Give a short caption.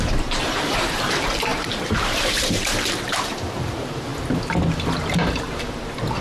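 Seawater sloshing and splashing in the flooded cabin of a sailing yacht wrecked on a reef, as someone wades through it, with several sharp knocks.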